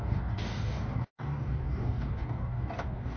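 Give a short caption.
Steady low rumble of a running vehicle engine.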